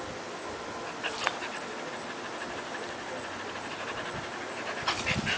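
Pointer dog panting, with a few louder short sounds near the end.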